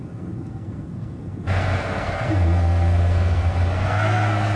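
Muffled, quiet car-cabin hum. About one and a half seconds in it gives way suddenly to a loud, steady car engine drone and tyre and road noise of a car driving at speed on a highway.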